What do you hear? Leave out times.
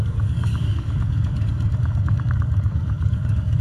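Vehicle engine running steadily on the move, with a heavy low rumble of engine, wind and road noise; it eases slightly part way through.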